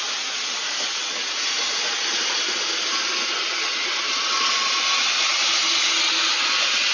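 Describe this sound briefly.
Model trains running on the layout's track: a continuous high rushing rattle of small wheels on rail.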